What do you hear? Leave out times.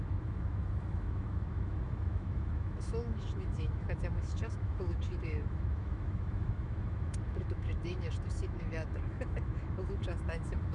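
Steady low rumble of road and engine noise inside a car's cabin at highway speed.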